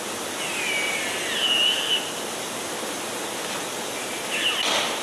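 Metal parts of a car-body assembly jig being handled: a faint squeak that slides down in pitch and then holds for about a second and a half, then a short squeak and a single sharp click near the end, over a steady low hiss.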